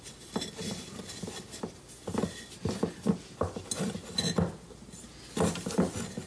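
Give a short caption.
Handling sounds of rope being tied around a ceramic pot: light, irregular clicks and knocks as the pot shifts and bumps on the countertop, with rope rubbing against it.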